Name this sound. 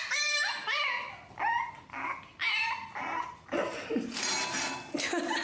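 dog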